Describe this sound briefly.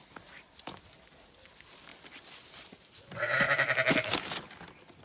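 Zwartbles sheep bleating, five separate calls.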